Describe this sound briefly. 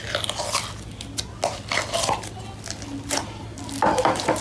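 Butter-clay slime with a snow fizz layer being stretched, pulled apart and pressed by hand: scattered soft clicks, pops and tearing crackles.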